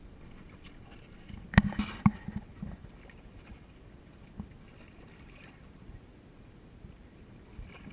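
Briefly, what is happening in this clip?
Water lapping faintly against a small fishing boat's hull.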